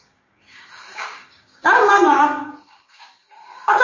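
A woman's voice: a faint breathy sigh, then a loud drawn-out vocal cry that falls in pitch over less than a second.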